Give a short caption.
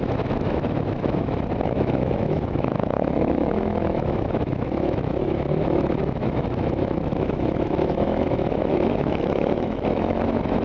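KTM single-cylinder enduro bike engine running under way on a dirt trail, its pitch rising and falling with the throttle, heard up close from the rider's position along with wind and dirt noise.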